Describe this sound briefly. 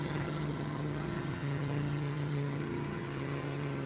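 2023 Harley-Davidson CVO Road Glide's Milwaukee-Eight 121 V-twin running on a chassis dyno through a Sawicki Speed aftermarket exhaust.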